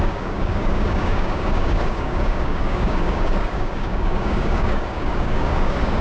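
Holden HK driving along, its engine, tyres and wind heard as a steady low noise from inside the cabin; the engine is running nice and quiet.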